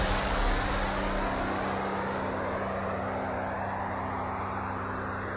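Jet aircraft engine noise, loud at first and slowly fading away as the aircraft passes and recedes, with a steady low hum beneath it.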